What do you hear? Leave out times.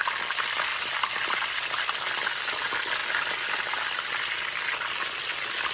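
Salted tilapia frying in hot vegetable oil in a frying pan: a steady, dense sizzle of fine crackling pops.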